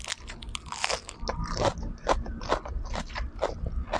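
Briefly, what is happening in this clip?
Close-miked eating: dense crunching and chewing of lettuce-wrapped fried food.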